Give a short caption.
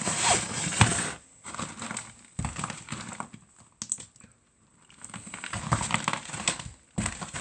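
Sneaker soles crushing and grinding crumbly food into crumbs on a wooden floor: irregular crunching and crackling, with a few sharp stomps on the boards and two short pauses.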